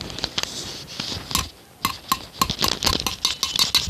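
Sharp clicks of hard objects being tapped: a few scattered ones at first, then a quick run of about six or seven a second over the last two seconds.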